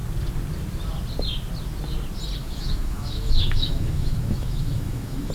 munshausen, cementery, door
Opening the queeky door to the local cementary and walking on the sandy ground.
Munshausen, Friedhofstor
Öffnen der quietschenden Tür des lokalen Friedhofs und Laufen auf dem sandigen Boden.
Munshausen, portail du cimetière
Le portail du cimetière du village qui grince en s’ouvrant et des pas sur le sol sablonneux.
Project - Klangraum Our - topographic field recordings, sound objects and social ambiences
Munshausen, Luxembourg, 12 July 2011